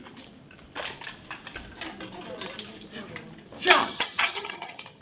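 Clinks, clicks and clatter of hard props, knives and cans, being handled and rummaged from a cloth sack, with a brief loud burst of voice about three and a half seconds in.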